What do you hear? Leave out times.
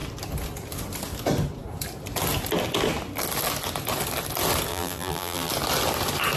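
Irregular crunching and crinkling of a bag of chips being opened and eaten close to the microphone.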